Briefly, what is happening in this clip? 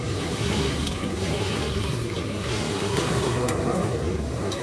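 A cloth bag of oil-soaked herb paste squeezed by hand, with soft squelching and herbal coconut oil dribbling into a bowl, over a steady low hum.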